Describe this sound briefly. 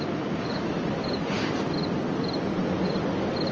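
Steady outdoor background noise beside a parking lot.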